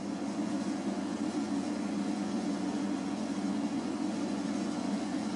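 Steady mechanical hum: a low, even drone with a light hiss over it, unchanging throughout.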